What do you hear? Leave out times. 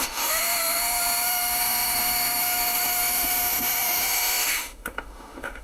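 Small electric screwdriver running to undo a large bolt under a motorcycle's rear cowl.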